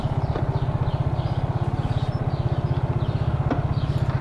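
Motorcycle engine running at low speed, heard from the rider's seat: a steady, rapid low pulsing of the exhaust, with one sharp click a little before the end.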